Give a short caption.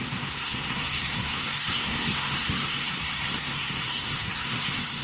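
Chicken hearts deep-frying in a small wok of hot oil: a steady sizzling hiss, with the light clicks of a metal spatula stirring now and then.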